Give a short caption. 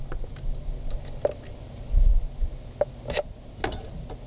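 Scattered light clicks, taps and small metallic pings as the throttle cable end and linkage on a Yamaha F70 outboard are handled and adjusted.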